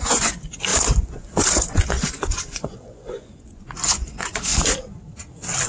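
Footsteps crunching through dry fallen leaves and loose stones, in short irregular steps with pauses between them.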